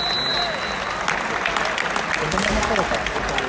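Bamboo shinai clacking together in a quick, irregular flurry of sharp strikes from about half a second in until near the end, over background voices.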